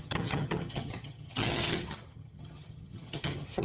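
Cardboard package being handled and opened on a table: a run of knocks and taps, then a short loud rush of noise about halfway through, and more small knocks near the end.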